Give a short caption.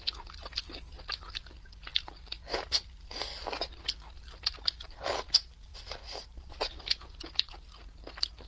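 Close-miked eating of spicy crayfish: irregular crunchy bites and wet chewing and sucking, many sharp clicks with no steady rhythm.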